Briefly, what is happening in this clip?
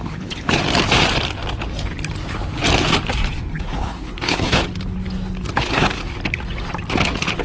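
Water sloshing and splashing in a bucket as garfish are pulled out of it one after another.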